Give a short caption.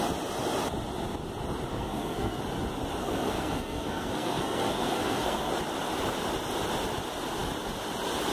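Ocean surf: waves breaking and washing up the beach in a continuous rushing noise that swells and eases slightly.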